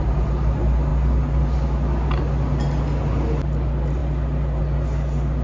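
Steady low hum, like a motor or engine running, with a few light clinks of glassware about halfway through.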